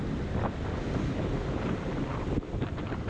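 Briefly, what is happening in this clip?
Wind buffeting the microphone of a camera on a moving motorcycle, with the motorcycle engine and street traffic underneath.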